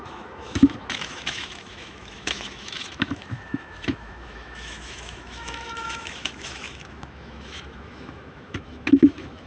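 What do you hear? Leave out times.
Apple-tree leaves and twigs rustling and crackling with close handling.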